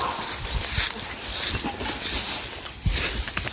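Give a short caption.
Footsteps crunching through dry leaf litter and undergrowth, with brush rustling as people walk single file, and irregular low thumps.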